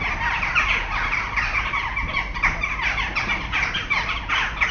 Utena, Lithuania, urban crows chorus